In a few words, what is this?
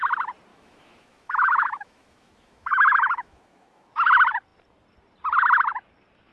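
animal calls, underwater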